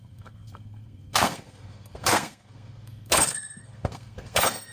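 Four gunshots about a second apart, with a brief ring after the last two.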